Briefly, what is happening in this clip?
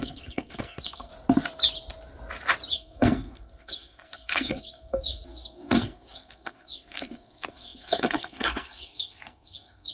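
An axe splitting firewood on a wooden chopping block.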